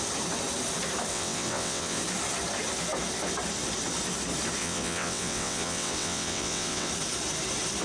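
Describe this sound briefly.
Krauss steam tram locomotive running, with a steady hiss of steam and the rumble of the running gear heard from the cab.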